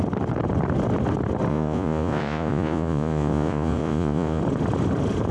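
Motorcycle riding along a road, its engine and tyre noise steady under heavy wind buffeting on the microphone.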